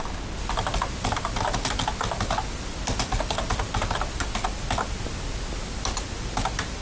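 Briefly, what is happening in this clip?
Computer keyboard typing in quick runs of keystrokes, with short pauses between the runs.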